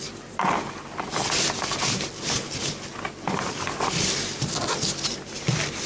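Cloth rustling and rubbing as gloved hands wipe down a metal object with acetone to degrease it before silver plating, in uneven strokes, with a sharp knock about half a second in.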